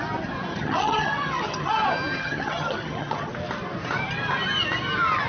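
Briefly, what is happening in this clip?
Voices of spectators and players calling out and chattering across an outdoor ballfield.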